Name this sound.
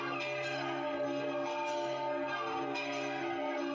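church bell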